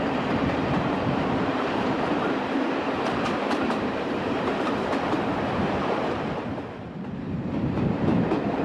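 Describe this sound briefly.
Class 37 diesel locomotive's English Electric V12 engine working hard at the head of the train, a steady loud note heard from an open carriage window, with the carriage wheels clicking over the rail joints.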